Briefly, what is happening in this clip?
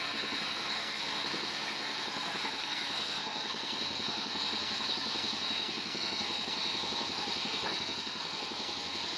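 Large vertical band saw running and ripping a rain tree plank as it is fed through, a steady, dense machine noise with a high tone running through it.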